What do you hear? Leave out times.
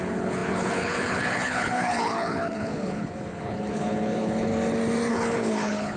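Race car engines running hard on a dirt oval.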